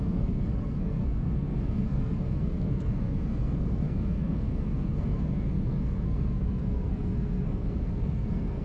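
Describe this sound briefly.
Steady low rumble inside an Airbus A320 cabin as the airliner taxis.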